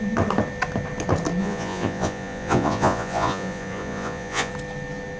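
Hands handling and opening a smartphone's retail box: scattered taps and clicks of fingers and lid against the box, over a faint steady electrical hum.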